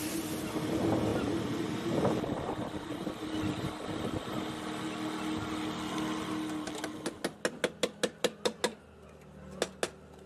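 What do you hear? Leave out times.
Concrete-pouring machinery on a building site: a steady engine hum.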